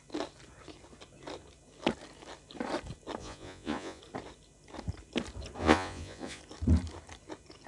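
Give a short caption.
Close-miked eating: crunchy bites of raw sawi (napa cabbage) leaves and chewing, heard as short, irregular crunches.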